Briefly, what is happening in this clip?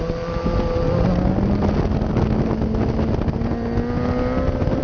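Yamaha FZ1's inline-four engine at racetrack speed, its pitch climbing steadily under throttle and dropping abruptly several times at gear changes or as the throttle closes for corners.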